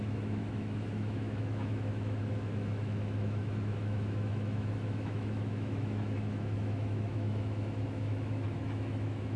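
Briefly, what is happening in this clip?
New Holland CR9060 combine running under load while harvesting, heard from inside the cab.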